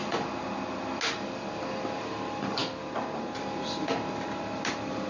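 Sharp clicks from the rotary switches on a button-setting machine's control panel being turned, about six of them spaced unevenly, over a faint steady hum.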